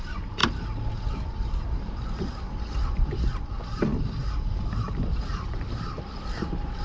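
Water lapping and slapping against a sea kayak's hull, with wind rumbling on the microphone. A single sharp click comes under half a second in.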